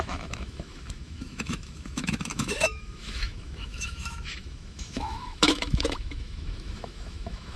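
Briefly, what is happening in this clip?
Cookware and utensils being handled: scattered clinks, scrapes and knocks, a few of them ringing briefly with a metallic tone.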